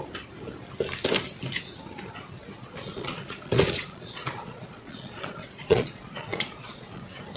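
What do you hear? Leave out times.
A knife blade shaving and carving a lump of re-molded soap, giving soft, irregular crunchy scrapes as flakes break away.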